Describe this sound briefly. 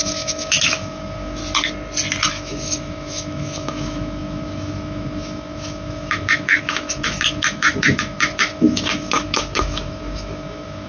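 Hard plastic toy doctor-set pieces handled in gloved hands: scattered clicks and taps.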